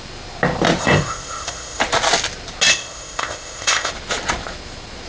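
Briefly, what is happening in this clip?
Thin wooden birdhouse-kit panels being handled and set down on a wooden workbench and cardboard box: scattered light clacks and taps.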